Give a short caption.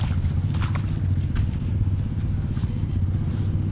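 Off-road vehicle engine running steadily at low speed over a muddy trail.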